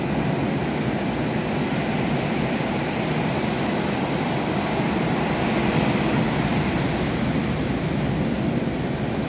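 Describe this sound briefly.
Ocean surf breaking and washing up the beach, a steady, even rush of noise.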